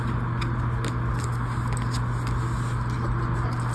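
Trading cards being handled and laid down: a few faint light clicks and rustles of card stock over a steady low hum.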